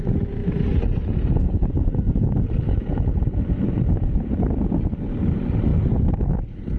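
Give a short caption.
Tractor engine running steadily with the rattle of its manure-loaded trolley, wind on the microphone.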